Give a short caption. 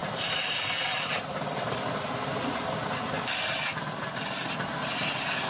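Wood being turned on a homemade lathe driven by an old washing-machine motor: a hand chisel scraping a spinning wooden disc.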